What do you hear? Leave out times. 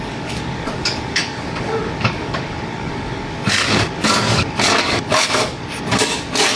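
Scattered metal clinks and knocks from hand work under a car, including the exhaust heat shield being moved.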